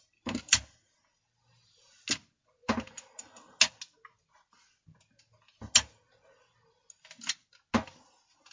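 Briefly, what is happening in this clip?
Clothes iron knocking and clicking as it is set down and pushed across a padded ironing board while pressing a patchwork block, with irregular sharp knocks and softer handling noise between them.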